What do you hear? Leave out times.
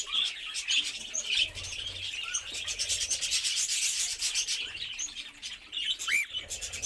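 A flock of budgerigars chattering continuously, a dense mass of rapid, overlapping high chirps and warbles.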